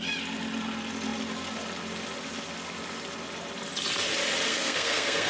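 Hot oil sizzling in a frying pan as batter-coated potato pieces fry, growing louder about three and a half seconds in as another piece goes into the oil.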